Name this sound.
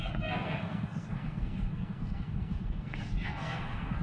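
rocket engine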